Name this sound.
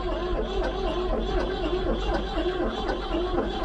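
tractor engine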